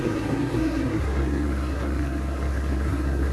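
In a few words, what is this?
outboard motor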